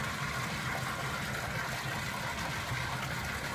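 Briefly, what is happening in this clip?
Bathtub faucet running steadily, a constant rush of water into the tub.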